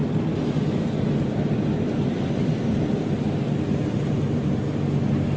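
Steady low rumble of a car driving on a wet road, heard from inside the cabin: road and engine noise with no sudden changes.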